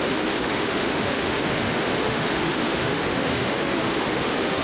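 Steady rushing of water from a waterfall swollen by heavy rain, an even hiss with no changes.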